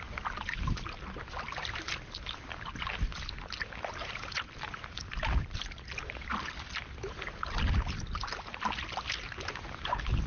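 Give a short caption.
Kayak paddling.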